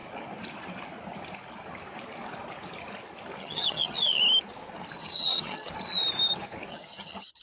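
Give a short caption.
Golden-bellied gerygone (remetuk laut) singing.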